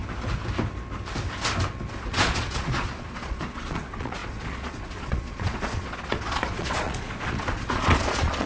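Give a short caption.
English Springer Spaniel puppies scuffling and pattering about on tatami mats: soft paw steps and claw scratches with a few short, louder scuffs.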